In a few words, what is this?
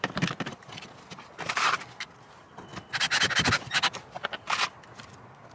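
cordless screwdriver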